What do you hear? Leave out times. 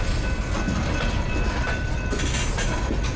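Freight cars of a long, slow freight train (tank cars and covered hoppers) rolling past: a continuous low rumble with irregular clacks of wheels over rail joints. A faint, steady high-pitched tone runs underneath.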